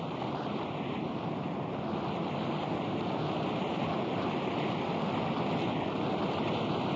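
Steady rushing of airflow in flight, with no engine note; the sound changes near the end.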